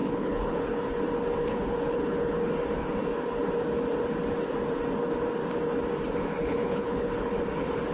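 A steady machine hum: an even rushing noise with a constant pitched tone, with two faint ticks about one and a half and five and a half seconds in.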